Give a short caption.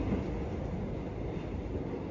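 Incheon Line 1 subway train heard from inside the car as it picks up speed. The electric traction motors give a whine of several tones rising steadily in pitch, and the rumble and hiss of wheels on rail grow louder with speed.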